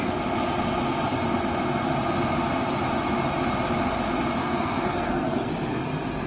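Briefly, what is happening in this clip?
Brötje gas boiler firing: the lit burner and its combustion blower make a steady, even roar. It is running evenly after the clogged boiler unit was replaced.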